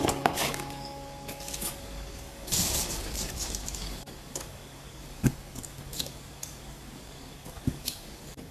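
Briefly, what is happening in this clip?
Loose coloured sand shaken off a bent sheet of sticker paper.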